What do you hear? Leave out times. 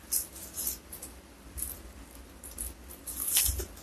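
Chewing of raw leafy greens.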